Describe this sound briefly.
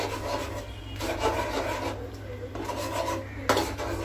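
Metal spoon stirring vermicelli and milk in a steel pan: repeated irregular scrapes and knocks against the pan's bottom and sides, over a steady low hum.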